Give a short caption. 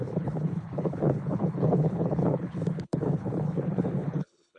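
The lake footage's own soundtrack playing in a video preview.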